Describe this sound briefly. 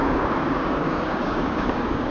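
Steady road noise heard from a moving bicycle beside a city road. Several cars pass, their tyre noise swelling and fading.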